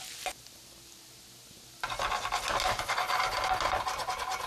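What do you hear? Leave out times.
Minced garlic sizzling in melted butter in a stainless steel skillet, stirred with a metal spatula that clicks and scrapes against the pan.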